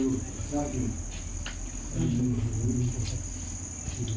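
Crickets chirping in a steady, high-pitched trill, with faint voices talking underneath now and then.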